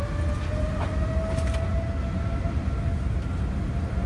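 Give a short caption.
Boeing 787-9's jet engines heard inside the cabin: a steady low rumble.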